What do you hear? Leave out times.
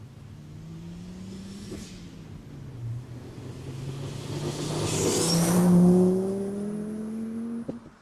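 Volvo 750R exhaust under hard acceleration.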